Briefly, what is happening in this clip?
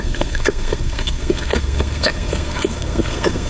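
Close-up mouth sounds of a person chewing a mouthful that begins with a bite of crisp lettuce leaf.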